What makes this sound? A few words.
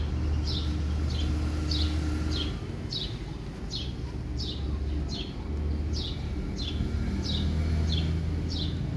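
bird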